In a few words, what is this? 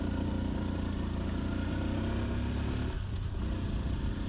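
motorcycle engine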